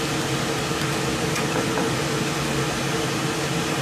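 Gas furnace blower fan running, a steady hum with a faint click about one and a half seconds in. The blower is running before the system has fired up.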